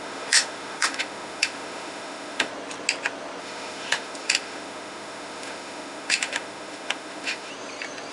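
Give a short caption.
Small pry tool clicking against the retaining clips of a Motorola MTS2000 radio's body as they are worked loose: irregular sharp clicks and small snaps.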